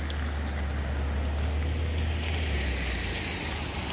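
Wind buffeting the microphone, a heavy low rumble that eases off near the end, over a steady hiss.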